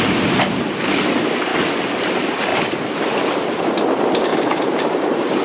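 Steady rush of wind and water around a sailing catamaran under way in 15 to 20 knot winds, with a few faint knocks.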